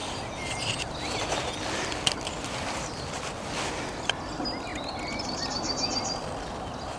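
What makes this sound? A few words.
knife carving wood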